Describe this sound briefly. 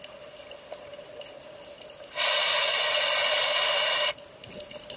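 A scuba regulator underwater, with a diver breathing through it.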